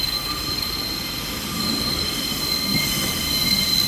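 Class 142 Pacer diesel multiple unit approaching in the distance: a low rumble that grows slowly louder, with a thin steady high-pitched whine over it.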